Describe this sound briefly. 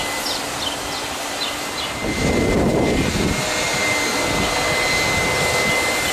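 Embraer ERJ-145 regional jet on approach with its gear down: its rear-mounted Rolls-Royce AE 3007 turbofans make a steady jet rush with a thin high whine.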